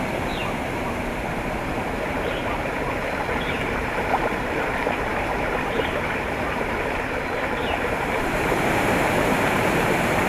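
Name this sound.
water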